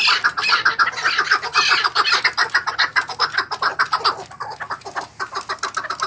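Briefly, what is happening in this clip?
Several caged chukar partridges calling together: a fast, continuous run of chucking notes from more than one bird.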